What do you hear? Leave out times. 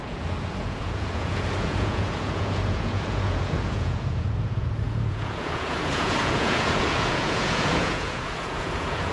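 Ocean surf on a beach: waves washing in as a steady rush that swells and falls back several times.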